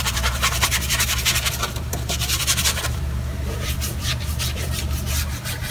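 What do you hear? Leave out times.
Detail brush scrubbing foamed cleaner in a car's wheel well, its bristles rasping in quick strokes over the felt liner, plastic and suspension arm. A steady low hum runs underneath.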